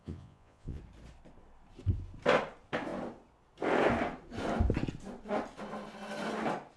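Handling noise as people get up from a table: a few knocks and bumps, then spells of scraping and rubbing as things are moved over the table and chairs are shifted.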